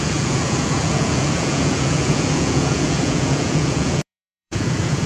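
Steady hiss over a low hum. It cuts out completely for about half a second near the end, then resumes unchanged.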